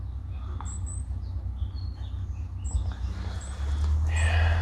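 A few short, high-pitched bird chirps over a low, steady hum. Near the end comes a rustle of feathers and hands as a racing pigeon is picked up and handled.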